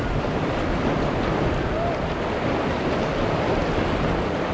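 Steady rushing noise of wind and waves.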